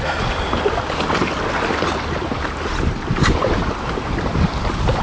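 Wind buffeting the microphone over the wash and splash of open sea water around a kayak on the move, with a few sharper splashes, the loudest about three seconds in.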